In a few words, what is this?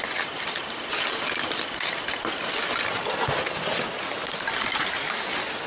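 pottery crushing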